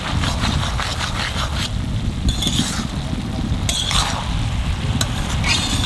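Metal spatula stirring cabbage and potatoes in a metal kadai, with several short scrapes against the pan about a second apart and a few light clinks, over a steady low rumble.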